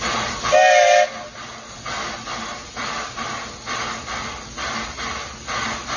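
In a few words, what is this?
steam locomotive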